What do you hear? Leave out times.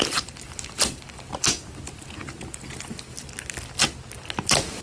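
Glossy slime being squished and poked by fingers, giving sharp, sticky clicks and pops in irregular clusters with quiet stretches between.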